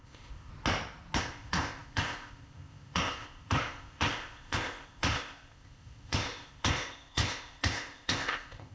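A half-inch extension bar set in a VW T5 armrest hinge piece, knocked repeatedly against a concrete floor to drive the old broken piece out: a series of sharp knocks, about two a second, with a short break around the middle.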